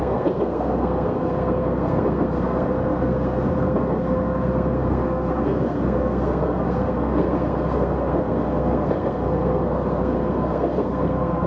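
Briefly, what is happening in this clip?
KiHa 100 diesel railcar running along the line, heard from inside the car: a steady engine and running drone with a steady whine, and the wheels clicking now and then over the rail joints.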